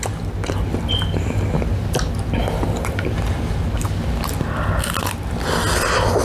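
Close-up eating sounds: chewing with scattered crisp clicks, then, about five seconds in, a bite into a piece of air-fried Popeyes fried chicken, its crispy breading crunching loudly.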